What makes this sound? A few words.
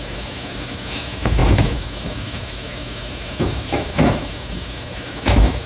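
kitchen sounds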